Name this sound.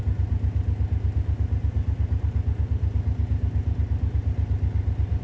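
tractor engine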